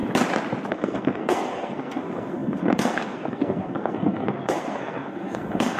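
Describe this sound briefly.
Fireworks going off.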